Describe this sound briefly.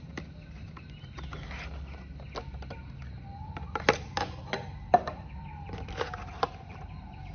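A clear plastic blister pack being pulled apart and handled.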